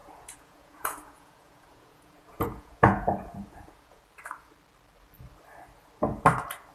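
Close-up eating sounds: about half a dozen short, wet mouth smacks and clicks while chewing a mouthful of almond brownie fudge ice cream, with quiet stretches between them; the loudest comes a little over two and a half seconds in.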